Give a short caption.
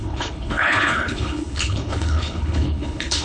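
Close chewing and mouth sounds of people eating pizza, with many small wet clicks.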